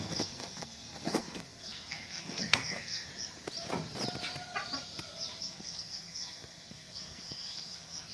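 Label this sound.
insects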